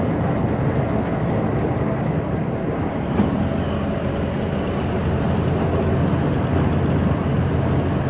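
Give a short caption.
New Holland combine harvester running: a loud, steady din of its engine and threshing machinery.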